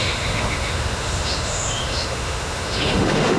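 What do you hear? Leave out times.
Outdoor woodland ambience.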